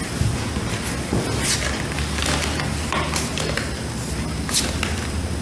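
A few faint, scattered clicks and light rustles of playing cards being handled on a tabletop, over a low steady room hum.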